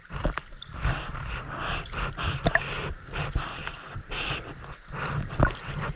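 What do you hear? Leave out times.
Water sloshing and splashing against a camera held half-submerged at the surface, with irregular gurgles, slaps and bubbly clicks as the swimmer's legs kick behind it. A heavy low rumble comes from the waterline washing over the housing.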